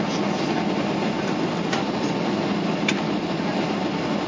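Steady cabin noise of a Boeing 767-200 on approach with flaps down: the even rumble of engines and airflow heard through the fuselage. Two short clicks come about two and three seconds in.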